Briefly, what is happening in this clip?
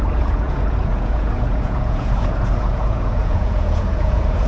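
Steady background noise on a ship's open deck.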